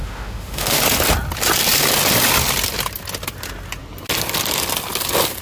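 Plastic packaging crinkling and crackling as it is handled, in two loud stretches: one starting about a second in, the other around four and a half seconds in.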